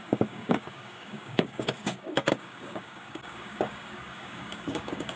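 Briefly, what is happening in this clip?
Flat pieces of a wooden desktop stand knocking and clacking against each other and the table as they are handled and slotted together.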